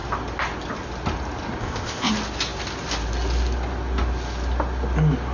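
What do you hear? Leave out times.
Two people eating quietly: chewing.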